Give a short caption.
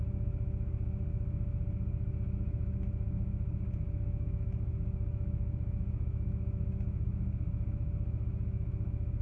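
Steady low machine hum with a few constant tones, unchanging throughout, and a few faint clicks here and there.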